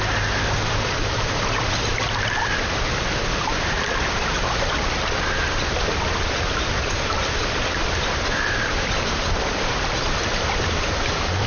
Russia, Leningrad Oblast, river Voytolovka - rivervoytolovka
Riverside of Voytolovka. Waterflow, crows and other birds, occasional trains and planes.
Recorded with Zoom H5